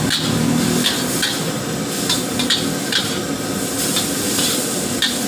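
A metal ladle scrapes and clinks against a steel wok about twice a second, irregularly, as rice vermicelli is stir-fried over a steady sizzle.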